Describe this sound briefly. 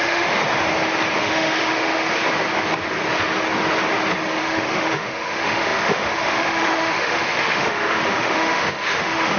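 Vacuum cleaner running steadily with a motor whine, its hose nozzle drawn back and forth over car floor carpet; the sound dips briefly a few times.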